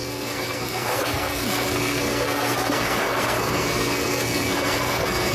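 Pool water splashing and sloshing as a swimmer paddles through it with his arms, growing louder about three seconds in. A steady low hum runs underneath.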